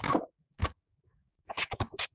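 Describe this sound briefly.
Raw potato being sliced thin on a handheld mandoline slicer.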